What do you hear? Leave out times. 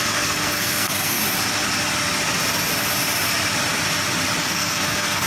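Steady mechanical hiss of machinery running.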